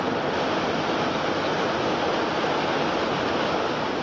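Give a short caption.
Fast-running creek water rushing over rocks in a small cascade: a loud, steady rush.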